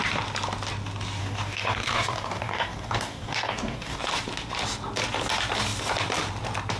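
A parcel's packaging being handled and unwrapped by hand, rustling and crinkling in irregular crackles.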